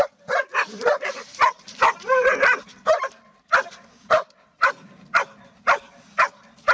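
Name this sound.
dog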